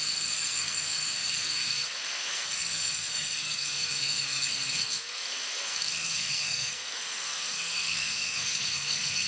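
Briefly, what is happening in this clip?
Angle grinder grinding down the head of a steel seat-mounting bolt in a school bus floor. It runs continuously, the motor's whine sagging and recovering as the disc is pressed in and eased off, with a few brief let-ups.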